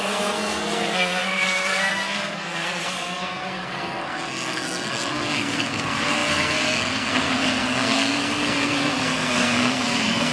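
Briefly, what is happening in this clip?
Several racing kart engines running together as a pack of karts passes. Their overlapping pitches rise and fall.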